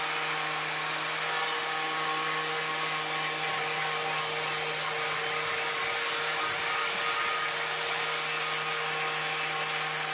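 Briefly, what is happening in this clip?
Corded angle grinder running steadily, its abrasive disc grinding paint off the sheet-steel of an old tool box. The motor's pitch wavers slightly as the disc is pressed against the metal.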